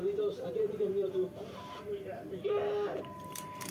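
Indistinct voices talking at low level, with a couple of sharp light clicks near the end.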